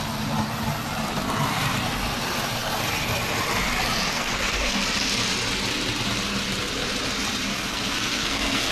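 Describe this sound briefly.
Model railway train running on the layout's track: a steady hiss and rattle of small wheels on the rails and the whir of the electric motor, swelling a little as the train passes close.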